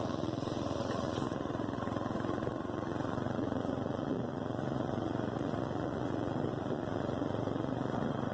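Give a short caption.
Four-wheeler (ATV) engine running steadily as it drives along at an even pace.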